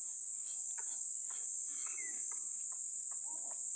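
Steady, high-pitched chirring of crickets, unbroken throughout, with a few faint clicks and a brief chirp about halfway through.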